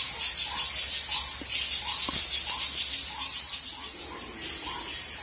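Steady high-pitched insect chorus, with a faint short call repeating about every half second beneath it.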